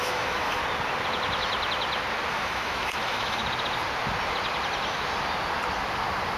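Outdoor park ambience: a steady background hiss, with a small bird giving a rapid ticking trill twice, and a single sharp click about three seconds in.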